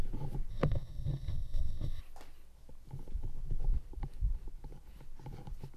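Handling noise from a gaming headset with a ModMic 4.0 boom mic being gripped and shifted on the head, heard through the headset's own mic. It comes as irregular low thumps and rumbles with rubbing, and two sharp clicks in the first second.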